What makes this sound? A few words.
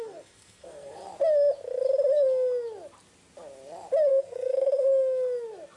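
dove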